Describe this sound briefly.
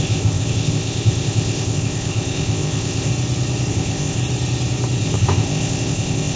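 Air compressor running steadily in the machine shop, a constant hiss over a low motor hum. Two faint clicks of small metal parts being handled.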